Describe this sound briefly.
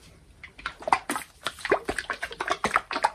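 A plastic bottle of white liquid being shaken hard.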